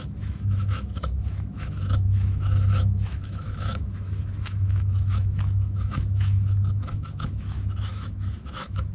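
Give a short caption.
Serrated edge of a Gerber LMF II knife scraping down a stick of fatwood to raise feather-stick curls, in quick strokes one after another. A steady low hum runs underneath and is louder than the strokes.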